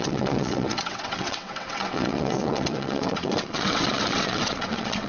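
Vintage stationary engines running, a busy clatter of firing strokes and valve gear. The sound changes abruptly about three and a half seconds in to a steadier, somewhat quieter engine running.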